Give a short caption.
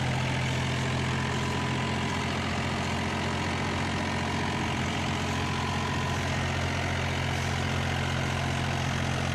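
Mahindra tractor's diesel engine running steadily.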